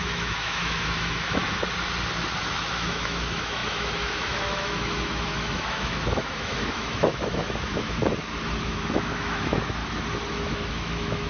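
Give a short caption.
Ferrari 458 Italia's V8 idling steadily, its pitch holding even, with wind buffeting the microphone in short gusts.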